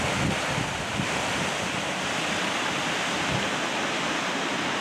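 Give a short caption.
Dewatering discharge water pouring down an open-pit mine's rock walls in a steady rush.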